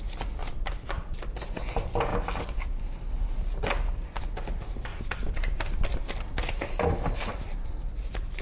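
A tarot deck being shuffled by hand: a rapid run of card clicks and slaps, with a few louder slaps partway through.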